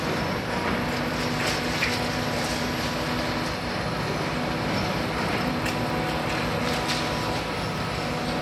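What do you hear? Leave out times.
Hitachi Zaxis 350 high-reach demolition excavator's diesel engine running steadily, with a handful of sharp cracks as its jaw attachment breaks concrete and masonry at the top of the building.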